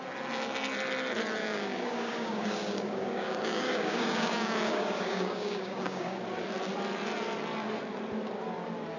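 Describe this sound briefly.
A pack of mini stock race cars running on a dirt oval, several engine notes rising and falling in pitch together as the cars work through the turns.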